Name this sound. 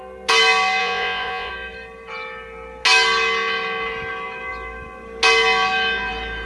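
church bell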